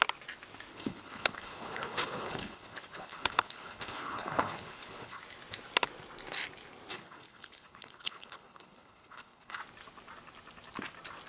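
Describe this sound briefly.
Miniature pinscher gnawing a piece of raw chicken.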